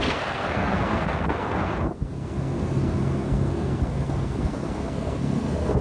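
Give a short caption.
Boat running on open water: loud, steady wind rush on the microphone over engine hum and water noise.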